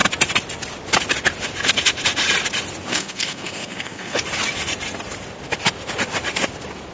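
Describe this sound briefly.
Dry forest litter crackling and rustling underfoot and under a spade cutting into a mossy turf layer.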